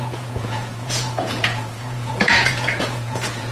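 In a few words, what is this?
metal clinking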